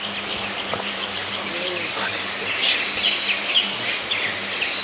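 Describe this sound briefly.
Forest ambience: birds chirping and calling in short phrases.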